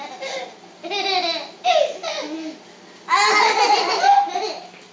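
Small children laughing in repeated bursts, the longest and loudest about three and a half seconds in.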